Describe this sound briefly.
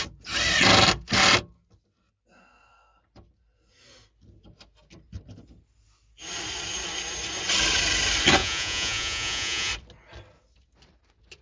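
Cordless drill/driver driving mounting screws: several short bursts with knocks of handling.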